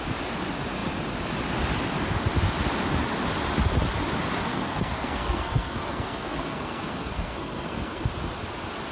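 Heavy surf from a typhoon swell washing and breaking over shoreline rocks and against a concrete seawall, growing fuller about one and a half seconds in. Wind buffets the microphone in irregular low thumps.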